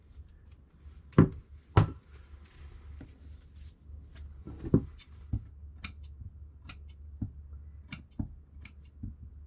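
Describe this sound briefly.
Large dressmaking shears cutting thin lining fabric.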